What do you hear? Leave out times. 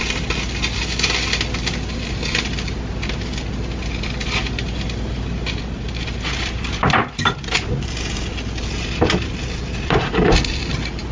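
Kitchen utensils knocking and clinking against bowls and a pan.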